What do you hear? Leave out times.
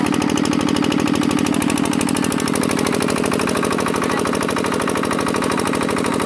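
Kirloskar single-cylinder diesel engine running steadily, driving an irrigation water pump, with water gushing from the discharge pipe.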